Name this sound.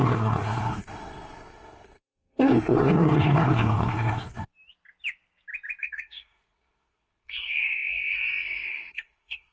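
animal roar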